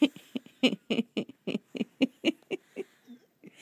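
Pug breathing in quick, even puffs, about four a second, then one longer airy breath near the end.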